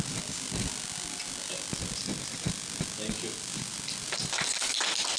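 Scattered light clicks and knocks, then a denser run of clicks from about four seconds in.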